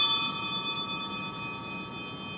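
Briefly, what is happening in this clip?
Altar bells rung at the elevation of the chalice during the consecration.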